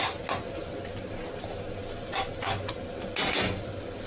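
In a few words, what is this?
stirring spoon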